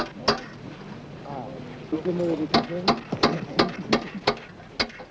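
Indistinct voices with a scattered series of sharp clicks and knocks; the two loudest knocks come under half a second in.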